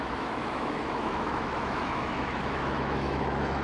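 Steady outdoor background noise: a low rumble and hiss with no distinct events, and a faint low hum joining about halfway through.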